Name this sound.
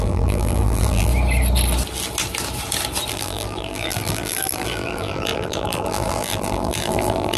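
lighter parts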